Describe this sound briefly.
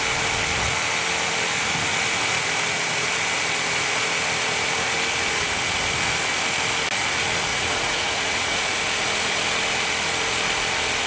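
Reciprocating saw running steadily as its blade cuts down the gap between a window frame and the surrounding brick to free an old window.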